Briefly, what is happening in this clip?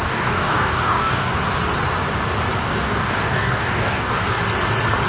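Steady rumble and hiss of a jet airliner on final approach, still distant and slowly drawing closer.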